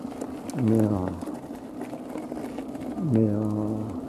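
A man's voice twice drawing out a hesitant 'mais euh…', held on a low, steady pitch, over a faint steady crackle of wheels rolling on gravel.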